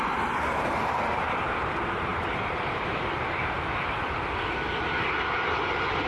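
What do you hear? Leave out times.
Turbofan engines of jet airliners, Boeing 737s among them, running at approach power as they come in to land. The sound is a steady jet noise that changes abruptly several times as one aircraft gives way to the next.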